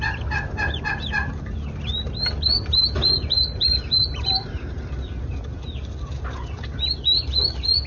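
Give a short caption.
A group of ducklings peeping.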